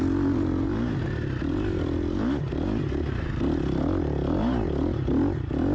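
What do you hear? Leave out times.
GasGas EX 250F four-stroke single-cylinder dirt bike engine being ridden hard, its revs rising and falling constantly.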